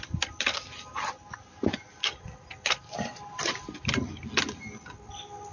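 Irregular light clicks and taps, about a dozen spread unevenly, from footsteps and camera handling as a person walks around a scrap pile.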